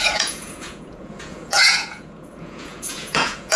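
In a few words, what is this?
spoon and pan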